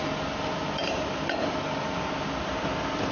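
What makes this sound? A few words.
wrench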